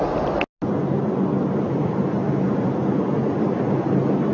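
Steady engine drone and road noise of heavy road-train trucks on the move, heard from a vehicle driving alongside, with some wind. The sound drops out for a split second a little under a second in, then carries on unchanged.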